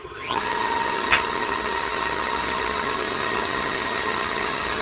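A switch clicks and a dental wet-ring vacuum pump starts up, its motor whine rising to speed within about half a second, then running steadily with a hum and a rushing noise.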